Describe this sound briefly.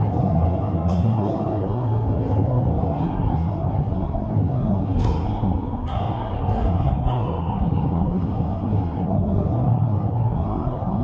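Steady low rumble of an ice arena's background din.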